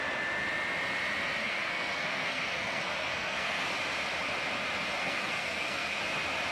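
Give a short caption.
Handley Page Victor K2's Rolls-Royce Conway jet engines running with a loud whine and rush of noise.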